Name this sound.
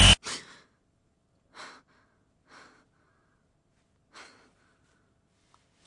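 breathing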